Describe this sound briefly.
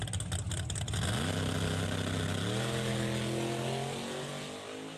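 Drag car engine running at a steady, choppy crackling rev while staged.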